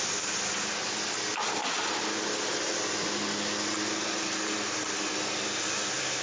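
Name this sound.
machine hum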